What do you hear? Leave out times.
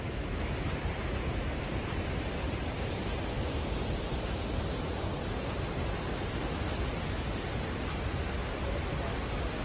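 Victoria Falls: the steady, even rush of a huge waterfall, heard close up.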